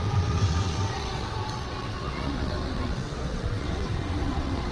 The annual Dutch celebration of Koningsdag (Kings day) with markets, fair and many different events. Recorded with a Zoom H2 with binaural mics.
Den Haag, Netherlands, 27 April